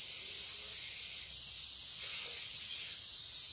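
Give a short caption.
A person's long, steady 'sss' hiss exhaled through the teeth, the Wood element's healing sound made while holding a forward-bending Do-In stretch.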